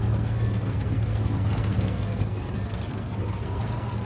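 Truck's diesel engine running steadily while driving, a low, even hum with a fainter higher tone above it.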